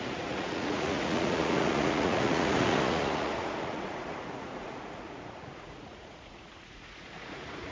三仙里, Chenggong Township - sound of the waves
Sound of the waves, Helicopter
Zoom H2n MS+XY